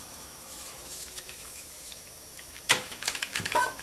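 Low room tone for about three seconds, then a quick run of clicks and short squeaks as a hand-held brake bleeding tool is worked to suck excess oil out of a motorcycle fork tube.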